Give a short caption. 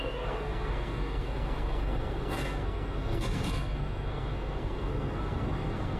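Metro train door-closing warning.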